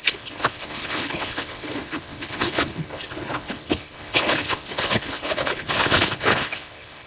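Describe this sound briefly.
Steady high-pitched chorus of night insects.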